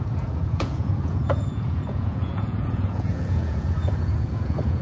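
Street-market din with a steady low rumble, broken by sharp chops of a butcher's cleaver on a wooden chopping block. The two clearest come about a second in and half a second later, and fainter knocks follow.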